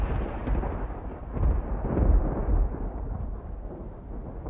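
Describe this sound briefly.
A deep rumble with no clear pitch.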